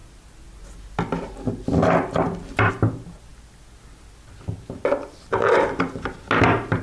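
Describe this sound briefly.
Steel carriage bolts knocking and scraping against a wooden board as they are pushed through its drilled holes and set upright on a table.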